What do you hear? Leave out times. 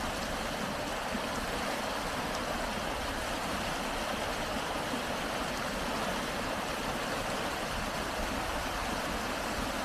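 Running water of a hot-spring stream, a steady rush that grows gradually louder.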